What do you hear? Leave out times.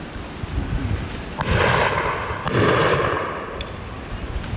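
Shotguns firing on a driven pheasant shoot: scattered single shots from several guns, some sharp and distant.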